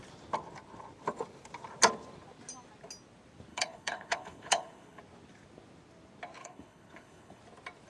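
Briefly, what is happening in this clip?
Irregular metallic clinks, taps and knocks of hand tools and small motorbike parts being handled during a teardown.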